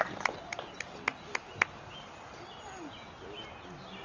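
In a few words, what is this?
applause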